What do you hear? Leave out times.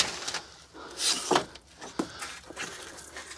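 Objects being handled and moved about in a cramped attic: irregular knocks, clatters, scraping and rustling.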